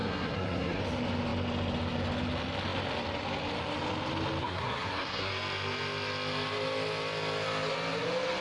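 Supercharged engine of a Half Breed class pulling pickup running loud and steady at the starting line, its revs climbing near the end as the truck starts its pull.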